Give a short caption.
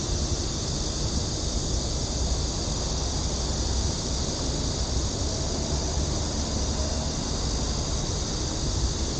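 Steady outdoor ambience: a continuous high-pitched drone of cicadas in the trees over a low, steady rumble.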